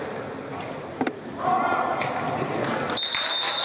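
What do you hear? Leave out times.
Indistinct voices of players and coaches echoing in a large indoor sports hall, with scattered ball and footstep thuds.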